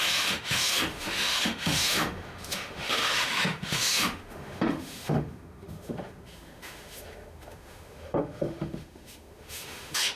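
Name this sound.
hand plane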